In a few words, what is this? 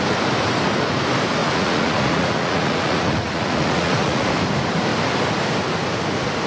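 surf and birds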